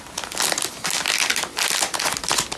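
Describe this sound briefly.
A paper squishy stuffed with polyfill and wrapped in clear packing tape crinkles and crackles as hands fold it over and press it, in many irregular small crackles.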